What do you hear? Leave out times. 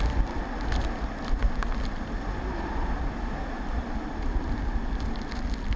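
Typhoon eyewall wind gusting in waves with driving rain, and heavy wind buffeting on the microphone.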